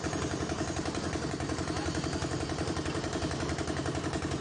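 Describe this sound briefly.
Engine of a concrete mixer running steadily, with a rapid, even chugging and a constant hum.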